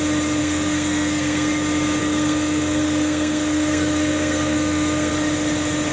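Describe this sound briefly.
A fishing trawler's engine and net-drum machinery running as the drum hauls in the trawl bridles: a steady drone with a constant pitched hum that does not change.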